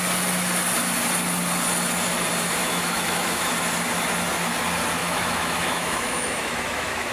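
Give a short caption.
CrossCountry Class 170 Turbostar diesel multiple unit passing close.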